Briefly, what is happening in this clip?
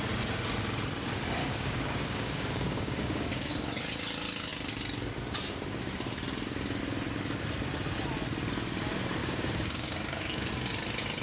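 Busy street traffic: motorbike, scooter and car engines running and passing close by in a steady low rumble.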